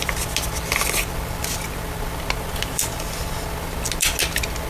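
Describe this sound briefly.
A strip of paper rustling and crinkling in the hands as it is twisted and taped into a Möbius strip, with scattered small sharp clicks of paper and tape.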